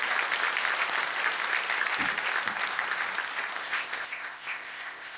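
Audience applauding, a dense patter of many hands clapping that thins out and dies away near the end.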